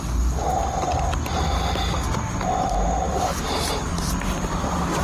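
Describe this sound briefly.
Worn Timberland leather boat shoe knocked and shuffled against a concrete step: two sharp knocks.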